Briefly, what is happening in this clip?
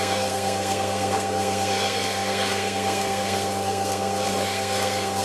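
Milking-machine vacuum system running in a milking parlour.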